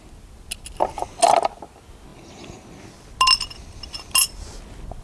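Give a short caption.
Metal parts of a serpentine-belt tensioner tool kit being handled.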